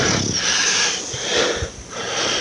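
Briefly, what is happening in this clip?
Sleeping bulldog puppy snoring.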